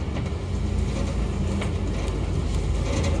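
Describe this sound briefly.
Cabin of a moving London double-decker bus.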